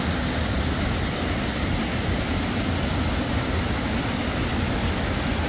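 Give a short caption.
Jaun waterfall running strong: a steady, loud rush of white water.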